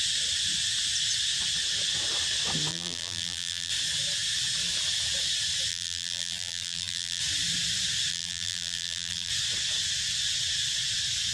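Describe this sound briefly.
Steady, high-pitched drone of insects in the surrounding trees.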